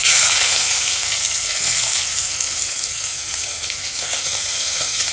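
Finely chopped onion going into hot oil and sizzling: a loud frying hiss that starts suddenly as the onion drops in, then eases off slowly.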